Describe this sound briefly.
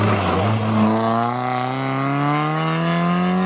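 Rally car engines revving hard on a stage, several cars one after another. The pitch climbs through each gear, drops sharply at the gearshifts and dips when the cars brake for corners.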